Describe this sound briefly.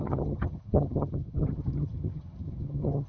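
Horse's hoofbeats at an extended trot on a dirt arena, an irregular run of dull knocks.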